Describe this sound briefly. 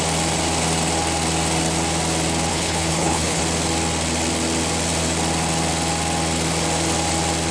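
Light airplane's engine and propeller heard from inside the cabin: a steady, unchanging drone in cruise flight.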